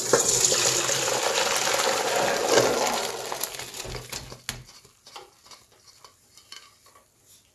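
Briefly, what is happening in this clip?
A silicone spatula stirs rice and vermicelli in an enamelled pot of boiling water, with light clicks and knocks against the pot.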